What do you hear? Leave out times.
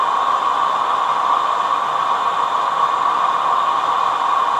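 Steady hiss with an even hum at one pitch from a narrow-gauge model railway, its diesel locomotive standing at the platform with lights on.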